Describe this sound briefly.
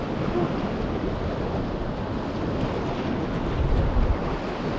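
Rushing river water, a steady noise of current running through a rapid, with some wind on the microphone.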